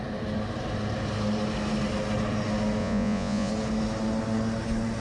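A motor vehicle's engine running close by in the street: a steady, even hum that grows slightly louder, then cuts off suddenly at the end.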